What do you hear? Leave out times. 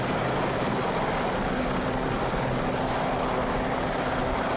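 Westland Sea King helicopter hovering at close range: steady, loud rotor noise over the whine of its twin turboshaft engines, with a steady low hum from the rotor and gearbox.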